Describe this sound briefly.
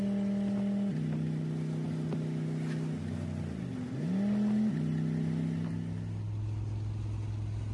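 Engine of a turbocharged squarebody pickup heard from inside the cab.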